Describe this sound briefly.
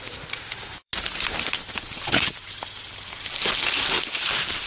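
Hand ratchet with a 15 mm socket clicking and tapping in irregular bursts as it backs out the loosened lower bolt of the starter.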